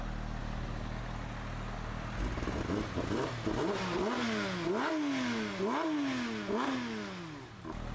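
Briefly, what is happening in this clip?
Porsche 911 flat-six engines.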